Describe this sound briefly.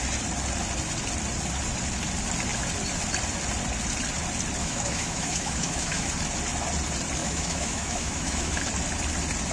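Water pouring steadily from a spout in a stone wall, splashing onto a heap of rocks and trickling away along a gutter.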